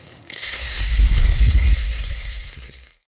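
A low rumble with a hiss over it, swelling to a peak about one and a half seconds in, then fading away to nothing by about three seconds in.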